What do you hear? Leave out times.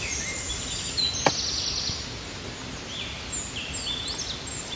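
Forest birds singing, with repeated rapid high trills, over a series of sharp knocks and cracks of dead wood as a rotten fallen log is kicked and broken apart.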